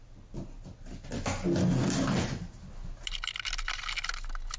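A short low vocal sound about two seconds in, then a quick run of scratchy clicks and scrapes from about three seconds on as a knife blade slices through the packing tape along the edge of a cardboard box.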